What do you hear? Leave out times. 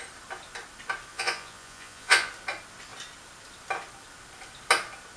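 Metal parts of a Crest ceiling fan clinking and clicking as they are handled during removal: about a dozen irregular sharp clinks, some with a short metallic ring.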